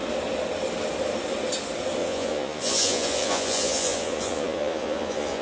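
Gas forge burner running with a steady rushing sound, a brief higher hiss about two and a half seconds in, and a few light metal clinks.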